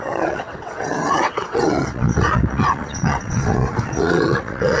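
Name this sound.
dog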